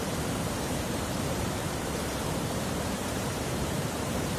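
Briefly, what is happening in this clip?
Mountain stream rushing and cascading over boulders in a small waterfall: a loud, steady rush of white water.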